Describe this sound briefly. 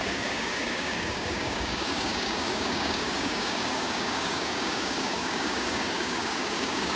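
Turbulent water of the Mahanadi river rushing and churning through a line of white water, a loud, steady rush.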